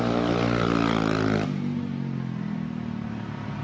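Automatic scooter with an aftermarket racing exhaust on a stock engine, riding past: a buzzing exhaust note with several pitch lines that slides slightly down. About one and a half seconds in, the note breaks off abruptly into a lower, steadier engine sound.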